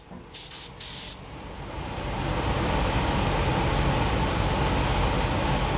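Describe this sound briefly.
Compressed-air paint spray gun, a gravity-feed gun set to 2 bar, test-spraying its pattern. It gives a few short blasts of hiss.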